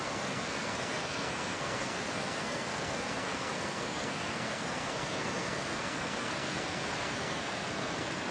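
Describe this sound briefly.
Niagara Falls: a loud, steady rush of heavy falling water.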